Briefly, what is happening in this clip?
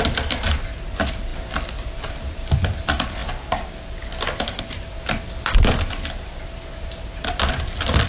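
Bengal kitten's claws catching and scratching on the sisal rope of a scratching post as it climbs, an irregular scatter of clicks and scrapes.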